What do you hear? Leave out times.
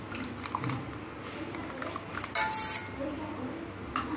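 Steel spoon clinking and scraping against a glass bowl as chopped fruit and thick custard are stirred together, with a few sharp clinks.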